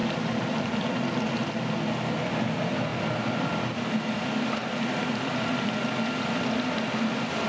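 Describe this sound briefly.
Steady roar of a restaurant kitchen's gas wok burners and exhaust hood.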